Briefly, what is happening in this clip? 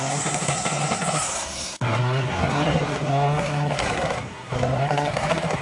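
Semi-truck diesel engines held at high revs during burnouts.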